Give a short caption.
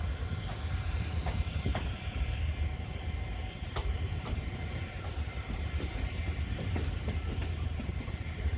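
ICF passenger coach of an Indian Railways express running along the track, heard through an open window: a steady low rumble with wheel and track noise and scattered clicks from the rails.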